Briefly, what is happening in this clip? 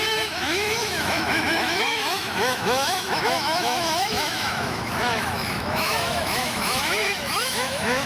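Several 1/8-scale nitro RC buggies' small two-stroke glow engines racing round the track, their high-pitched notes rising and falling in pitch, several at once and overlapping.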